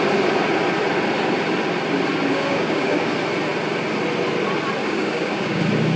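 Steady road and engine noise from a moving car, heard from inside the cabin.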